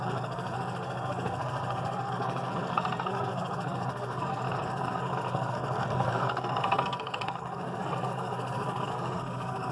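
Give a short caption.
A scroll saw running at slowed speed, its skip-tooth blade stroking up and down as it cuts a thick laminated walnut block. The sound is steady.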